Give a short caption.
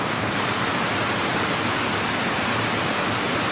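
Steady, even rush of water from a small mountain stream and waterfall.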